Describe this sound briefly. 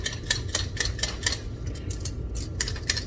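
Potatoes being peeled by hand.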